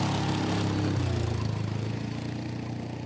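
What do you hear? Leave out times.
Quad bike (ATV) engine driving past.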